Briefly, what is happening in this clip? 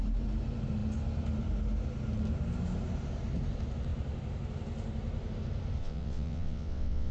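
Inside a moving bus.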